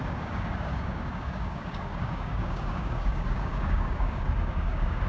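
Steady city street traffic: a continuous low rumble of cars passing through an intersection.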